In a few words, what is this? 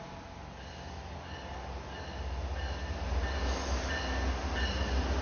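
diesel locomotive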